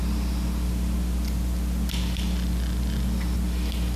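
Small scissors snipping the lace of a lace-front wig along the hairline: a few short, faint snips, two close together about two seconds in and one near the end, over a steady low hum.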